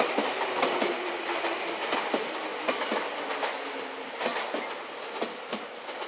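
Six-car Nankai electric commuter train pulling in and slowing: wheels clicking over rail joints and points, with a faint whine that falls in pitch as the sound dies down.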